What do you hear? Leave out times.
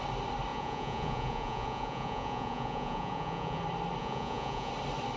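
T-45 Goshawk jet trainer in flight: the steady whine of its Rolls-Royce Adour turbofan mixed with rushing air, holding a constant pitch and level throughout.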